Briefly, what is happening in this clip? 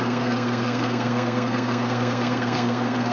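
Metal lathe motor starting up and running steadily with a hum as bronze stock spins in the chuck.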